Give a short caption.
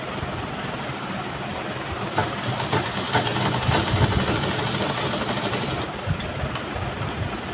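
Sewing machine running steadily, stitching through layered cotton blouse fabric with a fast, even rattle of the needle.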